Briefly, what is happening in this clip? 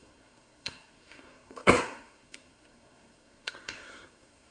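Close-up eating sounds of a person chewing extra-spicy fire-chicken instant noodles, with wet mouth noises coming irregularly.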